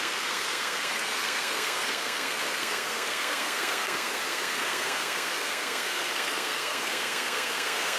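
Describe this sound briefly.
Hot-spring stream of a waterfall rushing and splashing down smooth rock slabs: a steady, even rush of water.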